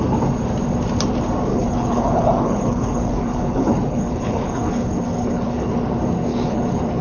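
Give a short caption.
JR Kyushu 783 series electric train running at speed, heard from inside: a steady rumble with a constant low hum and a thin high whine.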